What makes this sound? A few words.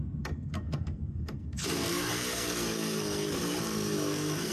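cordless ratchet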